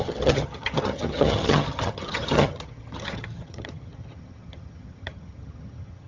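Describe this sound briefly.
Cardboard boxes and a plastic blister tray being handled.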